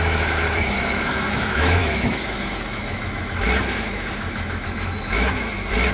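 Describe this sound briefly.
Army truck engine running.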